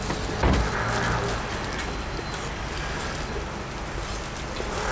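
A single sharp knock a little over half a second in, over steady background noise.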